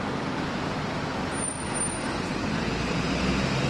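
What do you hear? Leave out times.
Steady city street ambience: the continuous hum of road traffic.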